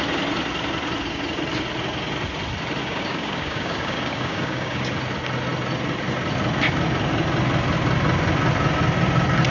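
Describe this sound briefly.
The 3.0-litre diesel engine of a 2018 Isuzu Forward N55 150 truck idling steadily.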